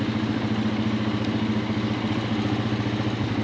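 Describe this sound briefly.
1998 Honda Foreman 450 ES ATV's air-cooled single-cylinder four-stroke engine idling steadily.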